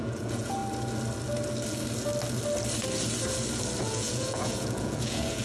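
Sliced green onion sizzling in hot chili oil in a stainless steel pan. The sizzle swells about half a second in, as the onion hits the oil. A wooden spatula stirs it, with a few sharp clicks against the pan near the middle.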